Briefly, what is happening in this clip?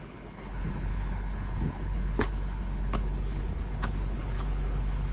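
Diesel engine of a lorry-mounted crane truck running steadily, its loudness swelling and dipping as the crane works, with a few sharp knocks.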